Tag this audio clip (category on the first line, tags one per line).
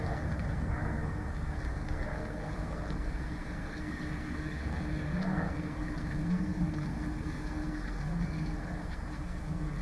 Soundscapes > Nature
Dendrophone
soundscape
alice-holt-forest
weather-data
phenological-recording
artistic-intervention
sound-installation
data-to-sound
natural-soundscape
modified-soundscape
field-recording
nature
raspberry-pi